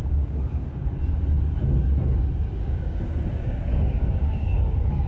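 Electric commuter train running along the line, heard from inside the front car: a steady low rumble.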